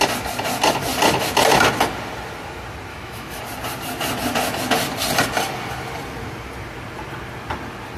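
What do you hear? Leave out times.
Kitchen knife clicking and scraping against a plate as an onion is peeled and cut.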